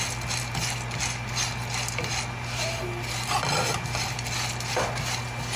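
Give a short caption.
Dry pumpkin seeds rattling and rustling in a metal frying pan as a wooden spoon stirs them, with the spoon now and then scraping louder across the pan. A steady low hum runs underneath.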